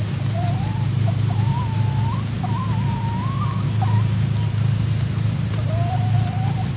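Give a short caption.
Steady insect chorus, a fast-pulsing high trill that never lets up, over a low steady hum.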